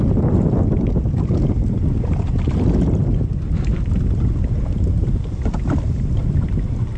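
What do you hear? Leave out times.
Steady wind rumbling on the camera's microphone over choppy water, with water lapping against a small boat's hull.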